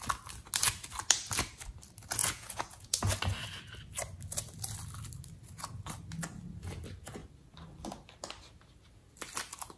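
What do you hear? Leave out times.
Thin plastic mold trays crinkling and clicking as soft clay shapes are pressed and peeled out of their cavities, a run of irregular sharp crackles.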